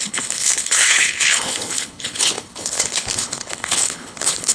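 Small plastic packet of fishing beads crinkling in the fingers as it is handled, in irregular crackles.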